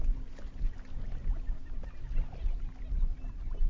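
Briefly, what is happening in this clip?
Wind buffeting the microphone and choppy water lapping against a bass boat's hull, with the steady hum of the bow-mounted electric trolling motor under it and small splashes and ticks here and there.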